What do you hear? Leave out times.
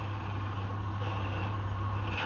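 Wood lathe running with a steady motor hum while a hand-held chisel scrapes the spinning wooden workpiece, a hissing cut that swells and fades.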